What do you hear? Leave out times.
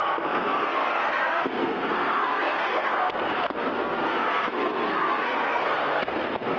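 Aerial fireworks bursting overhead with scattered bangs and crackles, under the continuous talking and calling of a crowd of onlookers.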